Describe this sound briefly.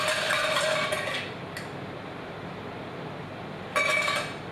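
Stainless steel cocktail tin clinking and clattering as a drink is poured from it into a stemmed glass. A couple of light clinks come first.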